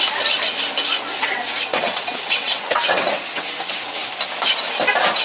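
Metal ladle scraping and tossing egg fried rice around a wok in repeated, irregular strokes, with frying sizzle underneath.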